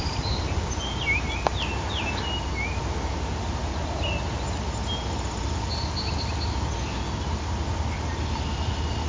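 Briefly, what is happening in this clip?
Songbirds chirping.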